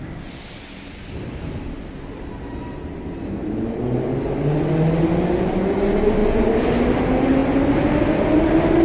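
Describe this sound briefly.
81-717/714 metro train pulling out of the station.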